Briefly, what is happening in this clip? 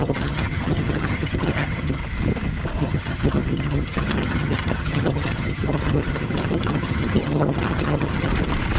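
Wind buffeting the microphone: a loud, steady rushing noise.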